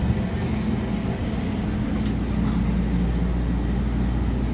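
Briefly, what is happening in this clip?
Steady low rumble of road vehicles in motion.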